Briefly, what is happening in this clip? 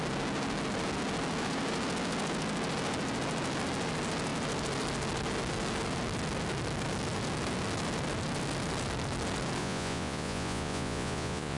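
Loud, steady engine drone mixed with rushing wind and water noise, from high-speed powerboat running.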